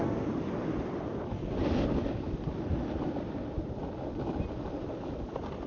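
Snowboards sliding and scraping over packed snow at speed, a steady rumbling hiss with wind buffeting the microphone. There is a louder, sharper scrape about two seconds in.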